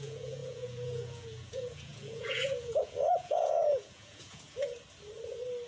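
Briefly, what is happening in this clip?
Spotted dove (tekukur) cooing over and over, its call used to challenge and draw rival doves.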